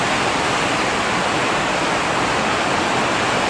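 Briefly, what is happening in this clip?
Steady rushing of the fast-flowing Wind River, the river running high and raging.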